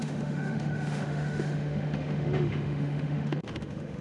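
Hooked carp splashing and thrashing in shallow water among water hyacinth as it is pulled to the bank, with scattered sharp splashes. A steady low hum runs underneath and cuts off suddenly near the end.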